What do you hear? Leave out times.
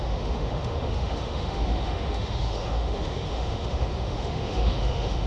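Tweetsie Railroad No. 12's narrow-gauge steam train running along the track behind the trees, a steady rumble of the locomotive and cars.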